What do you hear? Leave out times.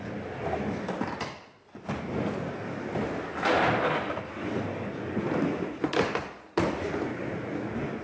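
Skateboard wheels rolling back and forth on a mini ramp, swelling and fading with each run across the transitions.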